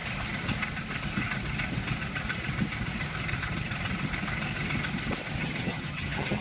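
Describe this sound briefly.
Steady running noise of a diesel passenger train heard from inside the carriage: a continuous low rumble with rattle of the wheels and carriage on the track.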